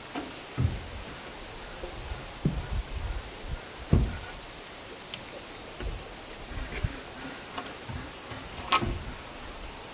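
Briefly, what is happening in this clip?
Hammer blows on wood.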